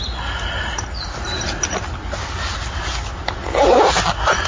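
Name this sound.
zipper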